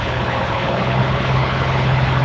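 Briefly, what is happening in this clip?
A 2002 Nissan Frontier engine running steadily at idle, a low even hum.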